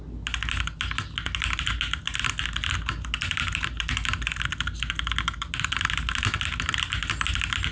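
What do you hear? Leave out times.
Continuous fast typing on a Constellation mechanical keyboard with lubed and filmed Konpeitou switches, a polycarbonate plate and GMK keycaps: a dense stream of key strokes with a few short breaks.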